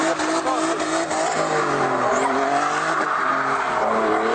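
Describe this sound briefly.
A BMW E36 3 Series drift car's engine revving up and falling back again and again as it slides, over the steady squeal of its spinning rear tyres.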